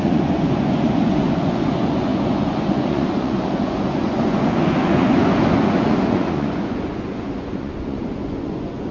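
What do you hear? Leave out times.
Ocean surf: a continuous rush of waves that swells and ebbs as sets come in.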